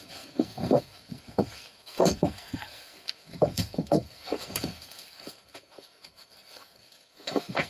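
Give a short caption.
Rocks being handled and set down against other stone, giving irregular knocks and clunks.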